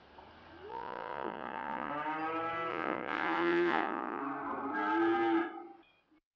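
Dutch Belted dairy cows mooing: several long, drawn-out moos, one after another and overlapping, then a short, louder call near the end.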